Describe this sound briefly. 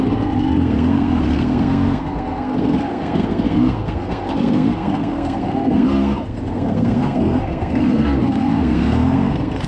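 Two-stroke enduro motorcycle engine, heard from the rider's own bike, revving up and falling back again and again as it is ridden over a rough forest trail.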